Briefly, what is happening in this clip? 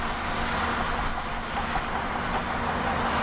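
Heavy earthmoving machinery's diesel engine running continuously with a steady low hum and a dense mechanical rumble.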